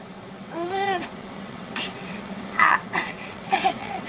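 Baby making one short cooing sound that rises and falls about a second in, while drinking from a bottle. A few short breathy noises follow in the second half.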